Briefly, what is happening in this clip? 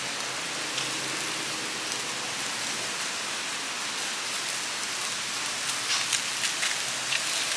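Fish sizzling in a wire grill basket over fanned charcoal.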